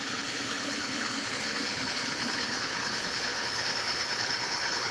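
N scale Atlas GP40 model locomotive's motor and gear drive running, a faint steady whir with a fine quick rattle as it hauls a string of tank cars.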